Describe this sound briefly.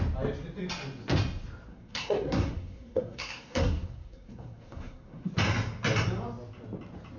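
Gym sounds: iron weight plates clanking and barbells knocking as bars are loaded and handled, with several heavier thuds of a loaded bar. Voices talk indistinctly in the background.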